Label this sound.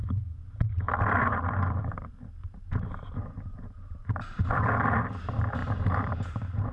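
paintball gun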